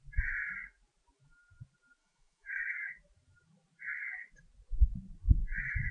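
An animal calling four times: short, rasping calls of about half a second each, one to two seconds apart. Low knocks and rumbling come in under them, loudest near the end.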